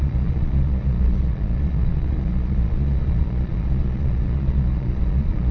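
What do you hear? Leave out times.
Airbus A320-family airliner cabin noise heard from a forward window seat: the engines and rushing air make a steady low rumble that holds constant, with a few faint clicks.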